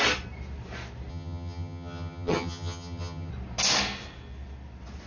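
A few short scrapes and a sharp click from handling on a steel workbench, over a low steady hum.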